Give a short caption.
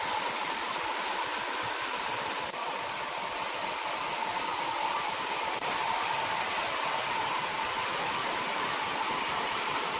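Horizontal band sawmill blade cutting lengthwise through a large red hardwood log.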